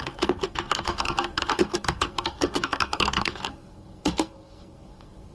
Recorded with my phone (op5t). Used the sound for my own video uploading in case it can be to use for someone out there. Typing speed around 70-80 wpm if I had to guess.
Keyboard is a Corsair K70 (2016 edition).